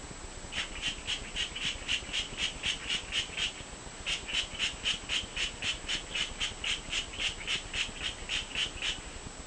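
Trigger spray bottle spritzing water onto hair in quick repeated squirts, about four a second, with a short break after about four seconds.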